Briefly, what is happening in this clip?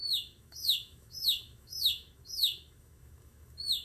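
Domestic chick peeping loudly in distress while a kingsnake swallows it.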